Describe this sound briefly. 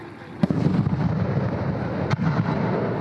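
Aerial firework shells bursting.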